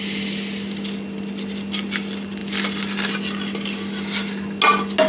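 Freshly hot-wire-cut sheets of blue polystyrene foam handled and pulled apart, rubbing and crackling, over a steady electrical hum. Two sharp knocks come near the end.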